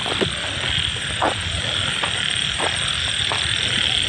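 Frogs croaking: short single croaks about once a second over a steady high-pitched chorus.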